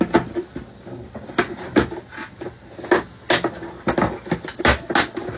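Hard plastic pieces of a Star Wars Black Series Shadowtrooper helmet being handled and fitted together: several sharp clicks and knocks, the loudest about three and a half and five seconds in.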